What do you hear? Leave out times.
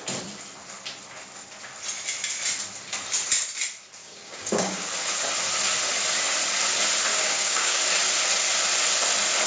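A few knocks and utensil clatter.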